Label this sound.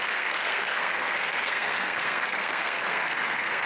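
audience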